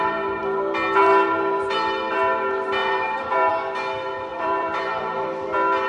Christuskirche, Hamm, Germany - Yes Afrika Festival...
… we are at the community hall of a Lutheran church, the “Christuskirche”, in Hamm West… a large very colourful audience is gathered here… many in African attire… people are streaming in and out of the hall, children running around… it’s Saturday, church bells are ringing, often… mixing in with the Festival’s multilingual voices… and the constant beat from the hall… it’s the Yes Afrika Festival 2014…